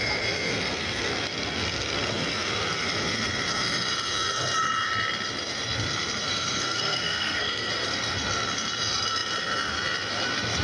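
A car of the water-balanced Lynton & Lynmouth Cliff Railway running along its steep track: a steady rolling noise of its wheels on the rails, with a high whine over it.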